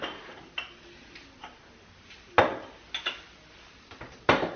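Ceramic canisters being handled and set down on a countertop: a handful of sharp clinks and knocks, the loudest at the start, about two and a half seconds in, and near the end.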